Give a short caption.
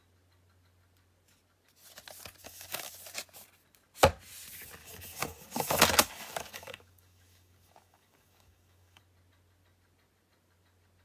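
Blu-ray cases and packaging being handled.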